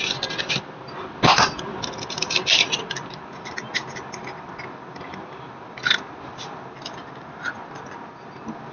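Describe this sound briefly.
Food-prep handling sounds: scattered sharp taps and knocks on the countertop and bowl, among them an egg cracked into the bowl, with spells of crisp rustling and clicking.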